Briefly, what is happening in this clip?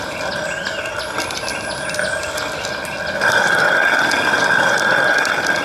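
Hand-turned stone quern grinding dried lentils and wheat: the upper millstone, rotated by its wooden handle, gives a steady grating rumble.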